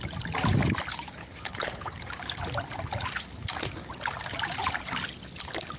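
Water splashing and lapping around a small wooden boat, with scattered small splashes and a dull thump about half a second in.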